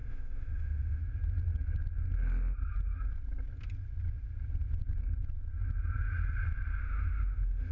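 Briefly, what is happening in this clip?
Cabin sound of a BMW E36 320i's straight-six engine being driven hard, with tyre and road rumble underneath. Its loudness swells and dips several times as the driver lifts off and gets back on the throttle.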